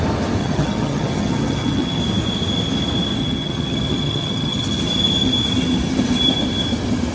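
Electric-hauled passenger train running out of a station over curved track, its coaches rumbling, with the wheels squealing in one steady high-pitched tone from about two seconds in to about seven. Louder low rumbling near the end.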